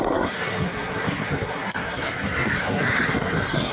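A bird calling repeatedly in the second half, short calls a few to the second, over indistinct background voices.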